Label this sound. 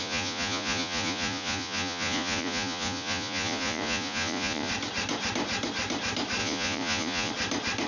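hammer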